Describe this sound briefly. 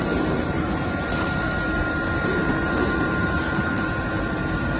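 Forklift hydraulics running steadily with a high whine while the rotating multi-purpose clamp attachment turns on the mast.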